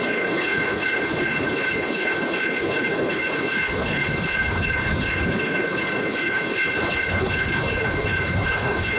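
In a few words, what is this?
freight train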